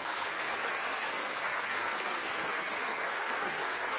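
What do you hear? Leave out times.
Audience applauding steadily.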